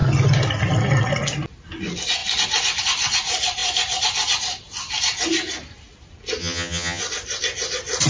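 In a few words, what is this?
water tap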